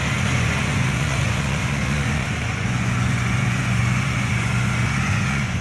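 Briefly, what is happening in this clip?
Diesel farm tractors hitched in a line, running together under load as they haul a heavily loaded fodder trailer.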